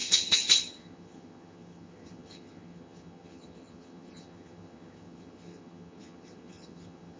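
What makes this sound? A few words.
reel spool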